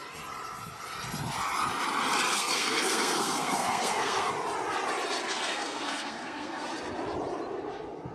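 Turbine engine of a large radio-controlled F-16 model jet in fast flight, growing louder to a peak about two and a half seconds in and then slowly fading, with a sweeping, shifting tone.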